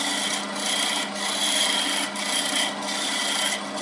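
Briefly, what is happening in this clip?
Wood lathe running with a steady motor hum while a hand-held turning chisel cuts the spinning wooden vase blank, a continuous scraping noise with many short clicks as shavings come off.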